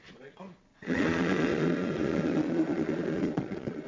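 Humming and rolling noise of a model railway motor car, carried straight into the camera through its magnet mount. It grows loud suddenly about a second in and stays loud, with voices mixed in nearby.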